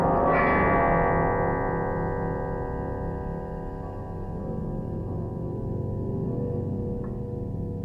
Soundscapes > Other
Text-AeoBert-Pad-04
strings, storm, swells, dischordant, wind